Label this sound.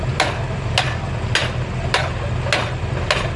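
hammer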